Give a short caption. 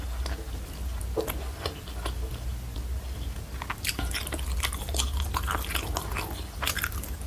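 Close-miked eating: a person biting and chewing crunchy fried food, with many irregular crisp crunches and crackles and wet chewing in between, over a steady low hum.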